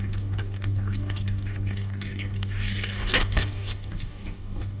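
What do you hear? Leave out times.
Coolant and flush water draining from the disconnected bottom radiator hose into a plastic bucket: irregular drips and a thin trickle. A steady low hum runs underneath.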